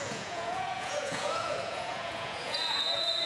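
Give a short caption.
Basketball game sounds in a gymnasium: a ball being dribbled on the hardwood court under a running mix of players' and onlookers' voices, echoing in the large hall. A few short high-pitched squeaks cut through now and then.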